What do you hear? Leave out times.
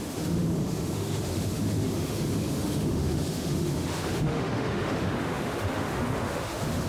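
Heavy rain pouring down steadily.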